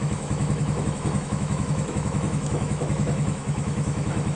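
Motorcycle engine idling steadily, with a fast, even low pulsing.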